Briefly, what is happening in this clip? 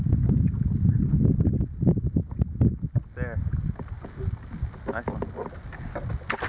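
Wind noise on the microphone and water against a small boat's hull, with scattered clicks and knocks from handling gear.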